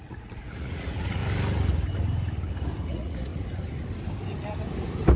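Street traffic noise with a low rumble that builds after about a second, then one sharp, loud thump near the end: a car door being shut.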